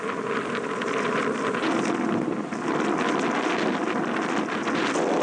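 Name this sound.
wind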